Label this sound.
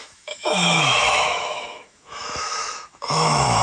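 sigh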